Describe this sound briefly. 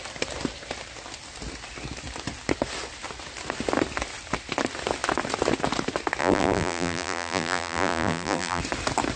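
Rain dripping onto leaves in a wet forest: faint, irregular patter of single drops ticking.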